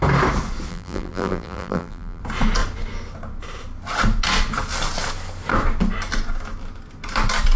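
Trading cards, plastic card holders and cardboard card boxes being handled: about five scattered knocks and clicks, with light rustling between.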